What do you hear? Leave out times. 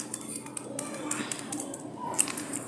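A toddler eating.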